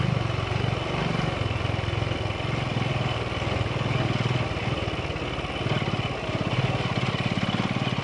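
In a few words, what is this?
motorcycle engine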